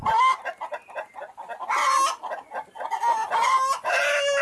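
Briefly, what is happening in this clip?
A flock of chickens calling: hens clucking and cackling in repeated bursts, with a rooster crowing.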